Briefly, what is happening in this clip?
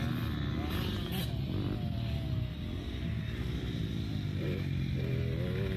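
Dirt bike engine running steadily.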